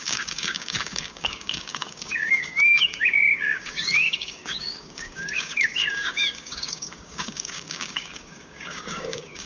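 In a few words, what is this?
bird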